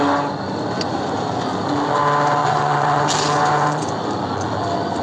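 Police pursuit car at about 105–110 mph, heard from inside the cabin: steady road and wind noise with the engine running. A steady pitched hum grows louder from about one and a half to three and a half seconds in.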